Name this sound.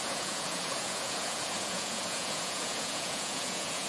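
waterfall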